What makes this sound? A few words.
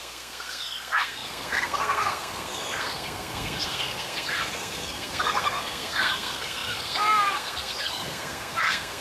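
heron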